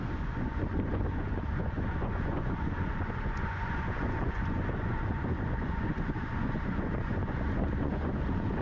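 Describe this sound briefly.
Wind rushing over the microphone of a camera carried on a bicycle ridden at speed around a cycle track, a steady loud rush with a thin steady hum running through it.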